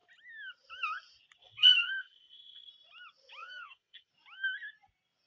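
Newborn kittens mewing: a string of short, high-pitched mews that each rise and fall, the loudest a little over one and a half seconds in.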